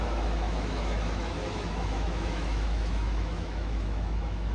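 Inside an Alstom Citadis X05 light rail tram in motion: a steady low rumble from the running gear under a broad, even hiss of wheels on rail.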